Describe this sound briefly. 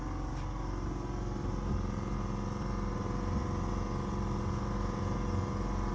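Small boat's engine running steadily under way through choppy water.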